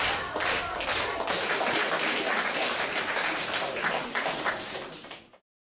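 Audience applauding, many hands clapping quickly and unevenly. It gradually gets quieter and cuts off shortly before the end.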